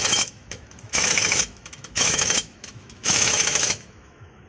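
Pneumatic impact wrench hammering on a car's wheel nuts in four short bursts, tightening the nuts after a tyre change.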